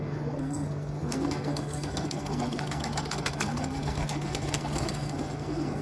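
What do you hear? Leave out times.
Domestic pigeons, Shahjahanpuri kaldume high flyers, cooing in low, wavering calls.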